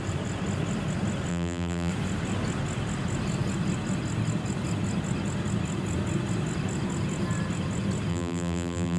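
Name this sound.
machinery engine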